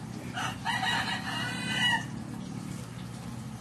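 A rooster crowing once, faintly: one drawn-out call about a second in, lasting just over a second.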